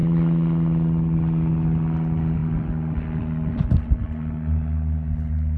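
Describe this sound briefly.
Propeller aircraft flying past: a steady engine drone whose pitch falls slowly as it fades away.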